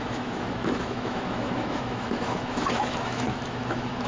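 Cardboard plastic-model kit box being handled and its lid lifted off: scattered light scrapes, rustles and taps, with a few sharper knocks around two to two and a half seconds in, over a faint steady hum.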